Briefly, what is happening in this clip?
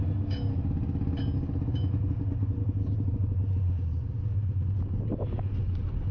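Steady low rumble of a vehicle in motion.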